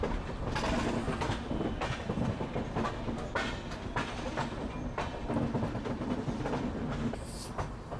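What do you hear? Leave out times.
Passenger train running, its wheels clattering over rail joints with irregular sharp clacks over a steady low rumble.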